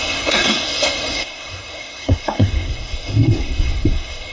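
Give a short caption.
Wooden knocks and clunks from a pallet-wood bar cart on wheels as it is handled and its hinged lid is moved.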